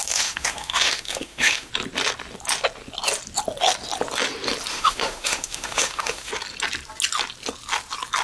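A person biting into and chewing crisp battered fried pork (guobaorou): many sharp, irregular crunches, several a second.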